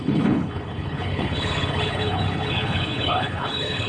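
Roadside traffic and voices over Mughlai parathas deep-frying in a wide iron kadai of oil, as a spatula turns them. A brief thump comes about half a second in.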